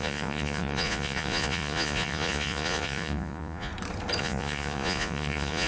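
Singer 111W152 walking-foot, triple compound feed industrial sewing machine stitching leather: a fast clatter of needle strokes over a steady motor hum. It pauses briefly about three seconds in, then sews on.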